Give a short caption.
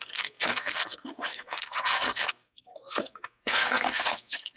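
A sealed Panini Contenders trading-card box opened by hand: cardboard and wrapping torn and rustled in irregular bursts as the lid comes off and the card packs are pulled out and stacked.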